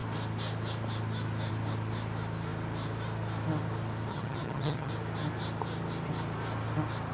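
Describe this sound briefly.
Pileated woodpecker nestlings begging from the nest cavity while being fed.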